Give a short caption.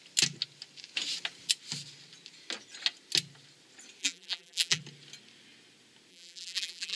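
Socket wrench and bar clinking and rattling against metal as they are fitted to and worked on the crankshaft pulley bolt of a Peugeot 206 HDi diesel.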